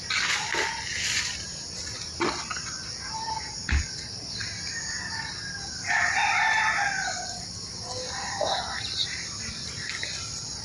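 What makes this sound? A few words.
rooster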